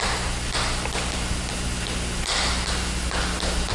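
Chalk tapping on a chalkboard while writing, heard as faint, irregular ticks, two or three a second, over a low steady hum.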